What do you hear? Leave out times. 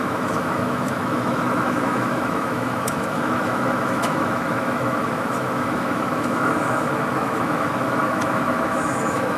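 Pellet grill's fan running with a steady hum while the lid is open and the grill is at cooking temperature, with a few light clicks of metal tongs against the grill grate.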